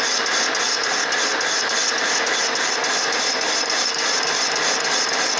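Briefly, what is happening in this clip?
Metal lathe running with a carbide boring bar taking an interrupted cut, cleaning braze out of a cast-iron lever casting in a four-jaw chuck, with an even, rhythmic ticking as the tool meets the part each turn.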